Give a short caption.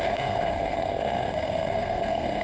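Traffic and riding noise from a bicycle-mounted GoPro action camera on a city street: a steady hum and rush.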